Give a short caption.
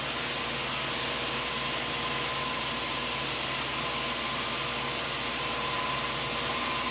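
Large band sawmill running steadily.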